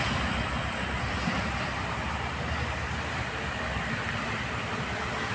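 Steady road traffic: cars and motorcycles driving past, with engine rumble and tyre noise and no horn.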